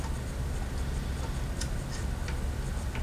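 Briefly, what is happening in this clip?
Scattered small metallic clicks and taps: a T-handle hex key snugging screws and parts being handled on a CNC router kit's metal frame.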